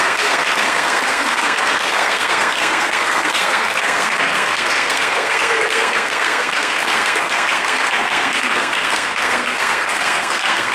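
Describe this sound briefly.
Audience applause that starts right after a moment of quiet.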